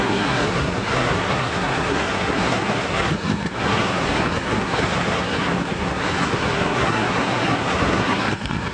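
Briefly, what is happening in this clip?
Onboard audio of an FPV model plane in flight.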